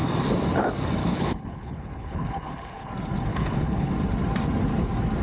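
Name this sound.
wind noise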